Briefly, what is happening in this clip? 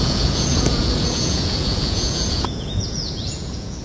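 Rainforest ambience from Costa Rica.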